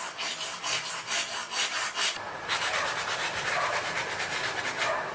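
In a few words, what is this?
hacksaw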